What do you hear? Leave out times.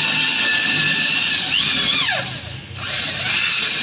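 Corded electric drill boring into a concrete wall, its motor pitch rising and falling again and again as the trigger is squeezed and eased.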